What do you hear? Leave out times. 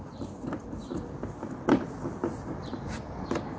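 Irregular light clicks and knocks of a hand tool on screws and the plastic fan cover of a Flymo hover mower as the cover's screws are undone.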